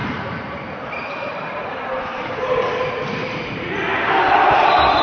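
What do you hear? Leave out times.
Volleyball being served, hit and bouncing on a sports-hall floor, the impacts echoing around the large hall, among the shouts of players.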